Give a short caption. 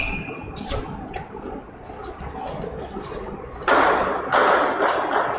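Table tennis ball bouncing.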